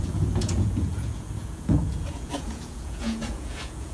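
Scattered handling noises: light knocks and clicks against the mower's metal deck, with a louder thump about two seconds in.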